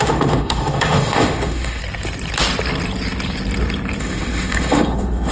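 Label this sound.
water dispenser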